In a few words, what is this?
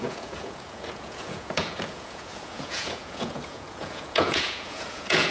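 air intake hose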